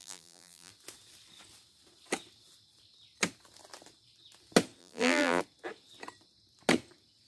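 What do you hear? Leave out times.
Sharp, irregular knocks of a long-poled chisel blade (dodos) chopping into the frond bases and bunch stalk of a low oil palm.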